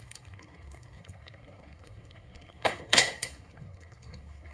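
Chunks of boiled elephant foot yam being added to a pan of curry gravy, with a brief loud clatter and splat about three seconds in, over a low steady hum.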